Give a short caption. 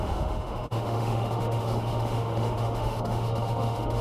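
Outboard motor running at speed on a small fishing boat: a steady low engine drone under the rush of spray and wind.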